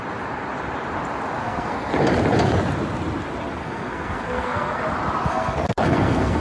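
City street traffic noise, with a vehicle passing close about two seconds in, and a second swell near the end. The sound cuts out for an instant shortly before the end.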